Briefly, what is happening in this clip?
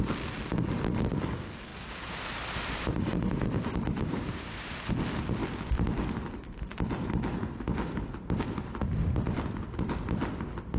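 Fireworks display.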